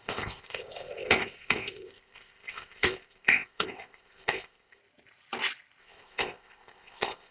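Metal spoon scraping and knocking against a wok in irregular strokes, stirring chopped tomato and onion in hot oil. The frying oil gives a faint sizzle underneath, plainest near the end.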